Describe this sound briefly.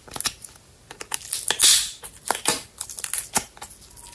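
Glossy slime handled by hand as a small plastic slime container is opened and emptied: irregular sharp clicks, pops and crackles.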